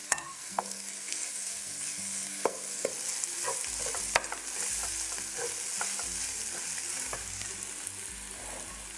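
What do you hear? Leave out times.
Diced kimchi and spam sizzling in a nonstick frying pan, stirred with a wooden spatula that clicks against the pan now and then.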